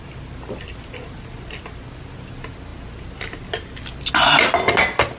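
Drinking through the straw of a lidded insulated tumbler: faint sips and small ticks, then a louder run of clicks with a short noisy rustle lasting about a second, and one sharp click near the end.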